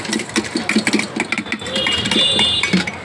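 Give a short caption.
A steel spoon clinking and scraping quickly and irregularly against a stainless-steel pot as bhelpuri is mixed.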